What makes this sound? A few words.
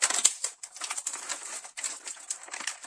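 snack bag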